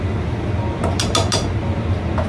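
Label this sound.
measuring spoon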